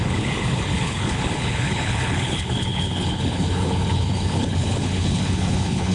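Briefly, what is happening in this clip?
Auto-rickshaw engine running with a steady low drone as it drives along the road, heard from inside the open passenger cabin.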